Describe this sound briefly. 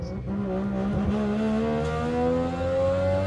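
Turbocharged three-rotor rotary engine in a Mazda RX-7, heard from inside the cabin, accelerating hard.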